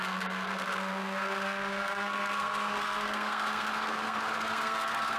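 Mazda MX-5 race car's four-cylinder engine, heard from inside the cabin under acceleration, its revs rising slowly and steadily in one gear down the straight, over wind and road noise.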